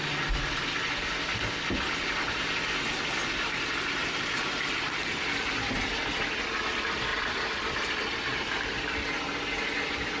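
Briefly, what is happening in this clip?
Chicken pieces cooking in a pot on the stove.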